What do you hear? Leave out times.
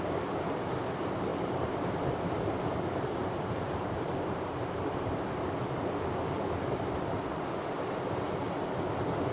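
Rushing mountain stream: a steady, even wash of flowing water with no breaks.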